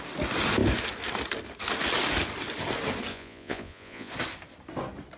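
Cardboard shipping box and its packing being rustled and scraped while a vinyl LP is pulled out, with a sharp knock about half a second in. The handling gets quieter, down to a few light clicks, near the end.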